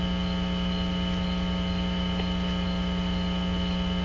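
Steady electrical hum: a low buzz with a row of higher overtones and a faint high whine above it, unchanging throughout.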